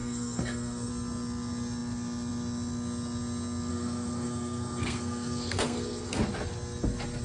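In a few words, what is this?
mains hum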